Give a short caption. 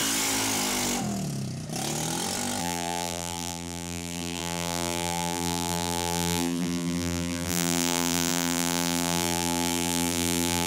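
The single-cylinder GY6 150cc four-stroke engine of a Hammerhead GTS150 buggy, running through an aftermarket Rattler exhaust.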